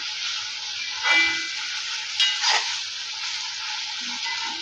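Potato wedges sizzling in oil in a kadai as a spatula stirs them, the added water now cooked off so they fry dry. Two louder scrapes of the spatula against the pan, about a second in and again around two and a half seconds in.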